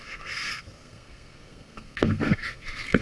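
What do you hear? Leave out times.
Fabric rubbing against the camera.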